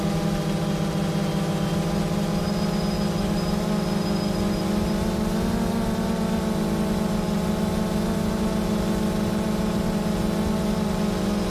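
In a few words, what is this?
drone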